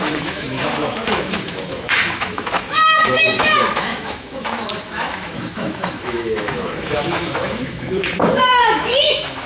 Sigale, Alpes-Maritimes - Two boys playing Petanque.
[Hi-MD-recorder Sony MZ-NH900, Beyerdynamic MCE 82]
Sigale, France, 18 August 2014